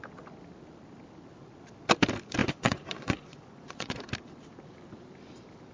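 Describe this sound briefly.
Scattered clicks and clinks of small metal and plastic parts, from the cover nuts, the plastic clutch cover and the bar and chain of an Echo CS-310 chainsaw being taken apart and fitted.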